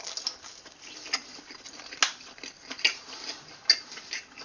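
A person biting into and chewing a slice of soft-crusted pan pizza close to the microphone: irregular small wet mouth clicks and smacks.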